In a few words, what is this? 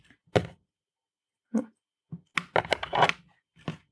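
circuit board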